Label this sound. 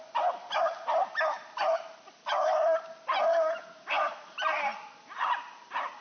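dog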